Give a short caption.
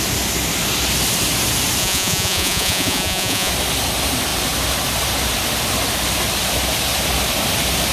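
Steady rushing noise with no distinct events.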